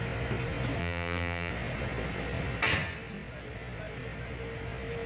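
A heavy diesel engine running steadily at a low rumble, with one sharp knock about two and a half seconds in.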